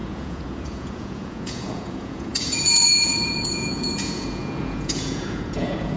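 Altar bell rung during the consecration in a church: one clear ringing strike about two and a half seconds in that fades slowly, among several lighter metallic clinks.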